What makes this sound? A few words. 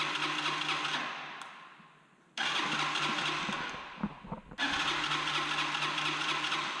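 motorcycle starter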